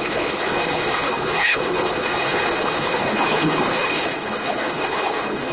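Large custom-built band sawmill blade cutting through a maple log: a steady hiss from the cut, with one brief high squeak a little under one and a half seconds in.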